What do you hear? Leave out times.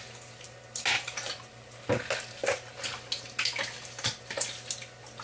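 Hand rubbing seasoning into raw chicken pieces in a plastic bowl: irregular wet squelches and light knocks against the bowl.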